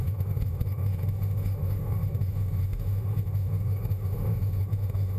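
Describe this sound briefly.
Steady wind buffeting and road rumble on the microphone of a camera mounted on a moving road bike's handlebars.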